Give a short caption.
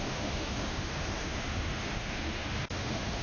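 Waterfall: a loud, steady rush of water falling over rock into a plunge pool.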